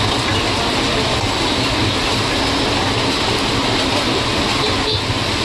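Sliced onions and vegetables sizzling in an aluminium wok while a wooden spatula stirs them, with a few light knocks of the spatula against the pan.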